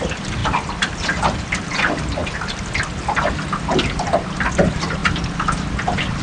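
Small waves lapping and splashing against the hull of a fishing boat in quick, irregular slaps, over a low steady rumble.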